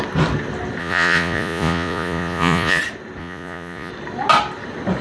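A long metal ladle scraping and clanking against a large steel wok while stirring a thick chicken curry: softer stirring with several sharp clanks, the loudest about three seconds in and about four and a half seconds in.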